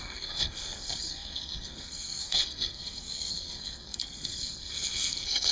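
Steady, high-pitched chorus of insects in summer trees (cicadas and crickets), with a few sharp clicks, the loudest about two seconds in.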